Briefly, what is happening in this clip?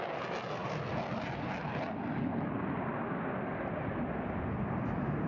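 Jet noise from an RAF Eurofighter Typhoon's two EJ200 turbofans, afterburners lit, during a hard banked display turn.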